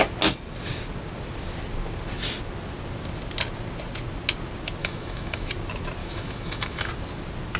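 A 2.5-inch SSD being handled and fitted into a laptop's drive bay: two sharp knocks just after the start, then scattered light clicks and taps of the drive and its mounting screws against the casing.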